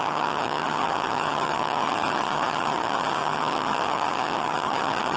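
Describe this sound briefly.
Heavy rain pouring steadily, an even rushing hiss with no change throughout.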